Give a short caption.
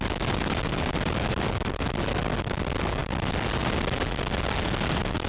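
Loud, steady rush of air moving through a round metal chute, running without a break.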